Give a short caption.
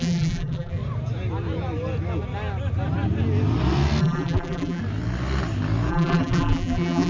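Off-road UTV racing engines revving hard and unevenly under load on a steep rock climb, the pitch rising and falling over and over.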